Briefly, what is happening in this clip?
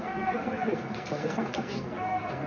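Voices calling and shouting across a football pitch during play.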